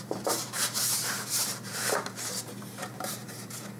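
Red cardstock being pushed and wiggled into the slot of a plastic hand-held tag punch: a series of short papery scrapes with a few light plastic knocks.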